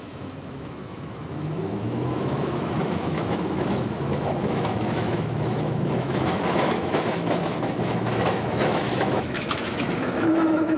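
Electric tram running over the points and crossings of a tramway junction: a steady rumble from about one and a half seconds in, with wheels clattering over the rail joints. A steady high tone joins near the end.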